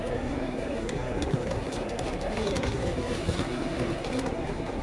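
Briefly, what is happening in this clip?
Pomegranates being tipped from a wicker basket into a sack, with a few soft knocks as they land, over a steady faint outdoor hiss.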